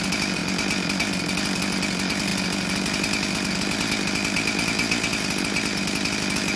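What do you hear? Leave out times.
Big-bore Husqvarna 372XP two-stroke chainsaw engine idling steadily.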